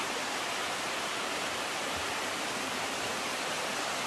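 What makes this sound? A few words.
waterfall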